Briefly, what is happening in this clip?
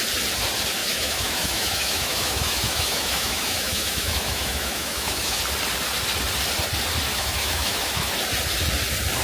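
Waterfall running.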